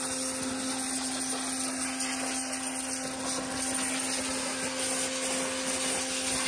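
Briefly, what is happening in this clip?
Kapicon KP 40 pressure washer running with a steady hum, its high-pressure water jet hissing as it blasts a tractor's engine and front wheel.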